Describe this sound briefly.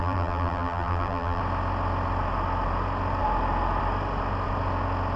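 Large farm tractor's diesel engine running steadily at low revs while it slowly tows a planter.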